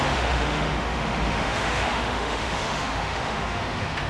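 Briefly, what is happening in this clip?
Cars passing on a rain-soaked road, their tyres hissing on the wet surface.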